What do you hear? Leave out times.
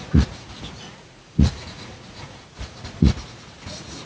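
Marker pen writing on paper: faint scratching of the tip, with several soft taps at irregular intervals as it meets the page.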